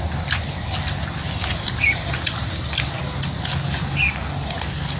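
Outdoor ambience of insects chirring steadily, with two short bird chirps and a few sharp clicks.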